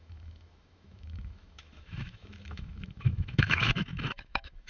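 Wind buffeting the camera microphone on a small boat, heard as a low rumble. Past the middle comes a louder run of knocks and rushing noise.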